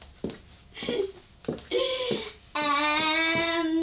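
A woman's wordless voice: a short vocal sound about halfway through, then one long held note near the end, with a few sharp clicks under it.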